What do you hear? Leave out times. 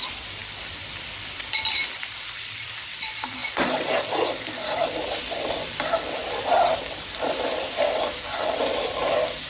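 Onions and dried chillies sizzling in a hot steel wok, with a spatula scraping and clicking against the pan.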